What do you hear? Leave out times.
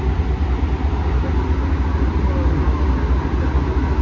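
Cabin noise inside an Alstom NS-93 rubber-tyred metro train running between stations.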